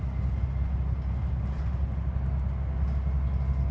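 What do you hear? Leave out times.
Volvo Plaxton President double-decker bus running along, heard from inside the passenger saloon.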